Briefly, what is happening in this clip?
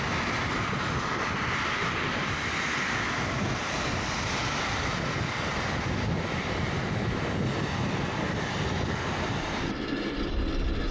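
Bombardier CRJ-900's two rear-mounted GE CF34 turbofans running at idle as the jet taxis in, a steady jet whine and rush.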